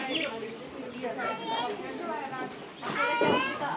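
Several people talking, with a louder, high-pitched voice about three seconds in.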